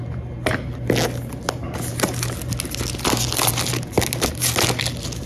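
Plastic shrink wrap being torn open and peeled off a cardboard game box, with a run of crinkling, crackling tears that come thickest in the middle.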